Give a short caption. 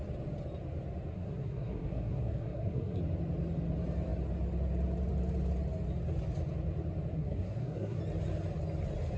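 Inside an articulated city bus under way: steady engine and drivetrain rumble, with a faint whine rising and falling in pitch.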